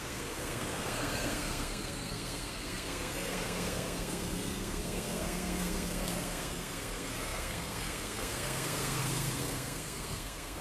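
Steady rushing background noise with a faint low hum.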